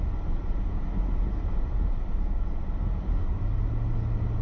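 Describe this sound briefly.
Road noise inside a moving car.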